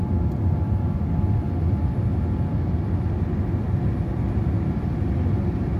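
Airliner cabin noise in flight: the jet engines and rushing air heard from a window seat over the wing, a steady deep noise with a faint steady hum above it.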